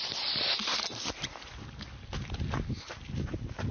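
Footsteps of a person walking, with rustling and knocks from clothing rubbing against a hand-held camera's microphone, loudest in the first second.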